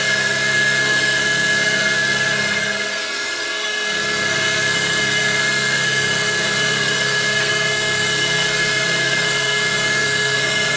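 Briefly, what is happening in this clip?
Milling machine spindle running steadily with a whine of several constant tones while an end mill cuts a slot, roughing it to width.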